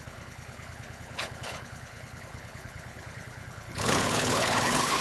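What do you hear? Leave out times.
Lucas swingblade sawmill's engine idling.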